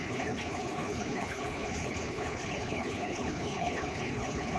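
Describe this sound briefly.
A large flock of broiler chickens in a shed, many birds clucking and chirping at once in a constant chatter, over a steady machine hum.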